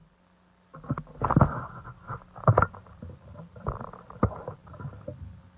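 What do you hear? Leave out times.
Muffled knocks, clicks and rustling of a phone being handled and repositioned while it films, over a faint steady low hum.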